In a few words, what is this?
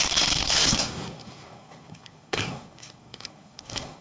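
card pack wrapper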